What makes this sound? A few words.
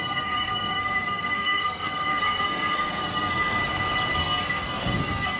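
level crossing bell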